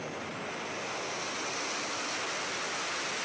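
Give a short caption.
Steady rush of freefall wind over a BASE jumper's camera microphone.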